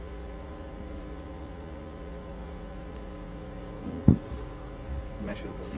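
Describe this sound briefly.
Steady electrical mains hum from the microphone and sound system.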